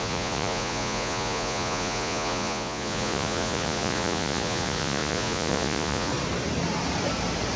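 Creek water rushing over a low stone spillway and small waterfall cascades, a steady rush of falling water.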